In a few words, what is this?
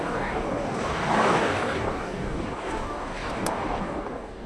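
water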